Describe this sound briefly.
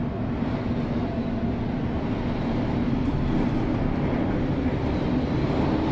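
Steady loud rumble of storm wind and heavy seas against an oil tanker, with a low steady hum underneath.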